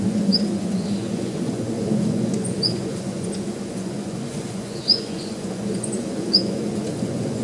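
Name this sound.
rosefinch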